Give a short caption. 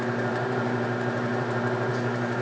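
Motorized leather edge burnishing machine running with a steady hum, its grooved wooden burnisher spinning while the edge of a small leather piece is held against it and burnished.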